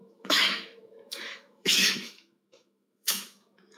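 A man's short, breathy huffs through mouth or nose, four of them. The first and third are the loudest. A faint steady hum runs underneath.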